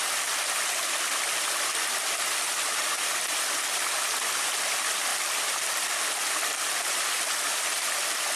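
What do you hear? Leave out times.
Rocky rainforest stream spilling over boulders in small cascades: a steady rush of water.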